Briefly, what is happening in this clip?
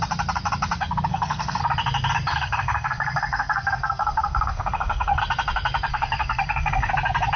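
White-breasted waterhen (ruak-ruak) call, used as a lure.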